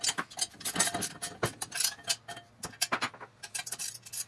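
Quick, uneven metallic clicks and clinks of steel bolts, nuts and clamp brackets being fitted and tightened onto a dump trailer's axle frame, about five or six a second.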